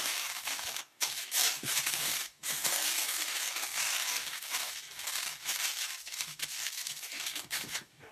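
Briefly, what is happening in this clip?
Aluminium foil crinkling and crumpling as hands fold it and press it tight around a joint of meat. It goes on unevenly.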